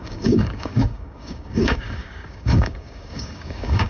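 A webbing strap is pulled through its buckle to tie down a campervan's lowered pop-top roof, giving about five handling knocks roughly a second apart, with a sharp click about one and a half seconds in.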